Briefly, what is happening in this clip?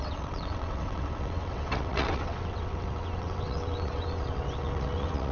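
Heavy diesel engine running steadily at idle with a rhythmic low throb, like a tractor or truck.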